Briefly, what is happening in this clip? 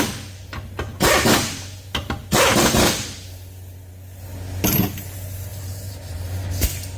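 Impact wrench run in five short bursts, hammering the lug nuts down on a rear wheel, after a couple of metallic knocks as the wheel is fitted to the hub.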